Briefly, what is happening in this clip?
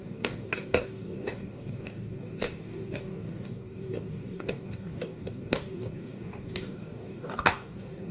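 Close-miked biting and chewing of dry white chalk ('Zefirka' chalk from Vasilpolye): crisp crunches at irregular intervals.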